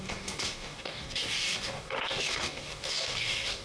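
Paper cards being handled: a few light clicks, then several short bursts of paper rustling and crinkling.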